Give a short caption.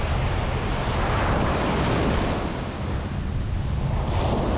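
Ocean surf breaking and washing up on a sandy beach.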